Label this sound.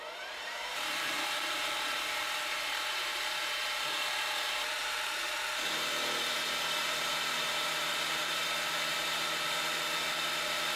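lathe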